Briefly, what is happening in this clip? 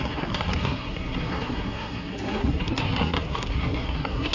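Mountain bike rolling fast down a dirt trail: steady wind rush over the microphone and tyre noise, with frequent clicks and rattles from the bike over bumps.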